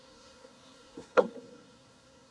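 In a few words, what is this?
wood knock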